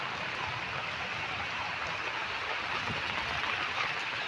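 Steady hiss of rain falling on floodwater covering a street, with a faint low rumble underneath.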